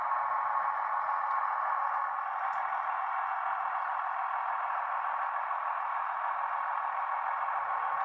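A Bachmann OO gauge Class 158 DMU model's DCC sound decoder playing a steady diesel engine sound through the model's small speaker. The sound is thin, with no low end, and has a few brief clicks near the end.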